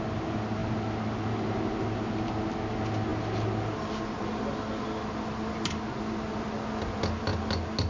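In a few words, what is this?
hammer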